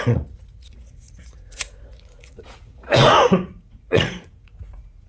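A man coughing: a short cough at the start, then a harder cough about three seconds in, followed quickly by a shorter one.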